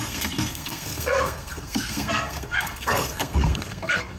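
Dogs barking, a string of short barks roughly one or two a second.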